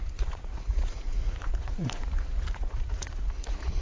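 Footsteps on a tarmac road with a steady low rumble of wind on the microphone, scattered clicks over it.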